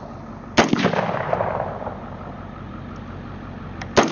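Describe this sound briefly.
Gunfire.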